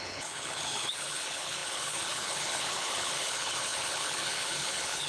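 Cordless 4-inch angle grinder spinning its wheel free with a high whine. The pitch steps up about half a second in as the speed is raised, holds steady, then falls away near the end as the grinder is switched off and winds down.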